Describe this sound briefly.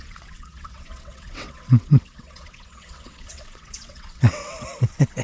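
Water trickling through a beaver dam, with dull knocks.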